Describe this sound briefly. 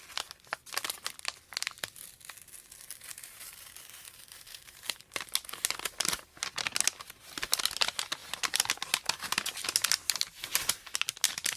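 Aquarium water bubbling steadily from an air stone. After a short gap, hands unwrap a paper-wrapped package, with paper rustling and crinkling and a plastic sleeve of pens crackling.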